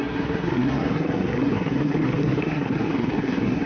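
Helicopter in flight, its rotor blades chopping in a rapid, steady beat. The sound swells in the first second and begins to fade near the end.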